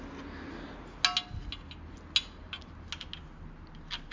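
Small sharp metallic clicks and clinks as a motorcycle clutch cable end is worked into its fitting at the clutch cover of a Suzuki DR650. About half a dozen clicks come irregularly through the second half, the first with a brief ring.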